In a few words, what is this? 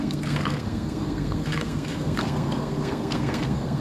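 engine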